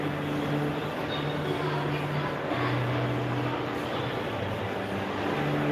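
Indoor shopping-mall ambience: a steady wash of distant voices and bustle, with low held tones underneath that step to a new pitch every second or so.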